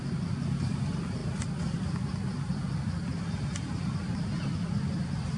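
Steady low mechanical hum with two faint clicks, about one and a half and three and a half seconds in.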